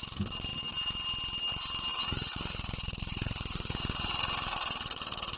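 Chinese wind-up twin-bell alarm clock ringing its alarm, the hammer striking the bells in a rapid, continuous metallic ring. It is being tested after cleaning and repair.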